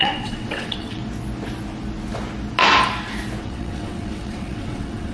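Glassware and a steel cocktail shaker knocking on a kitchen counter during cocktail mixing: a short knock at the start and a sharper clink with a brief ring about three seconds in, over a faint steady appliance hum.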